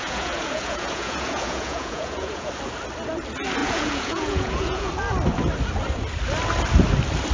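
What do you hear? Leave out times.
Small sea waves breaking and washing up the shore.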